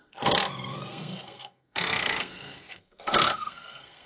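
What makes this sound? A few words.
impact wrench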